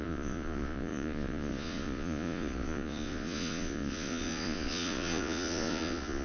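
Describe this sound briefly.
Metro train running at speed, heard from inside the carriage.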